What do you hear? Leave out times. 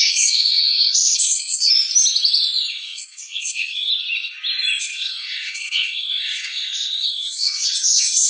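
A chorus of small birds chirping and trilling, many high-pitched calls overlapping without pause.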